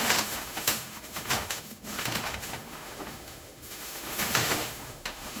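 Rustling and crinkling of foam and plastic packaging wrap as a painted plastic car bumper cover is pulled out of its shipping box, in irregular bursts about every second.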